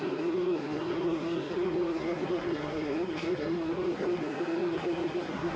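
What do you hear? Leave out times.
Boeing 737-800's CFM56-7B turbofan engines running at idle as the airliner taxis after landing: a steady hum with fainter high whines over the engine noise.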